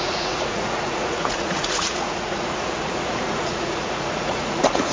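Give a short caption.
Large koi splashing at the water surface as they crowd and feed from a baby bottle.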